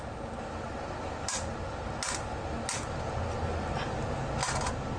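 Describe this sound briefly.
Screws and small parts from a dismantled cordless screwdriver being set down into plastic trays: a dozen or so sharp, separate clicks and clinks at uneven intervals, over a steady low hum that slowly grows louder.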